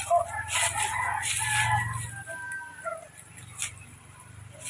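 A rooster crowing: one drawn-out call about two seconds long that drops in pitch at its end. A few sharp clicks sound alongside it.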